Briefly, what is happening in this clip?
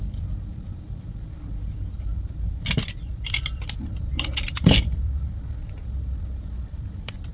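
Hand work with small tools and metal parts: scattered sharp clicks and clinks.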